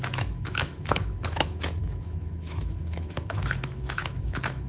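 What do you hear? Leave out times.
Oracle cards being shuffled and handled by hand: a long, irregular run of light clicks and snaps of card on card, over a low steady hum.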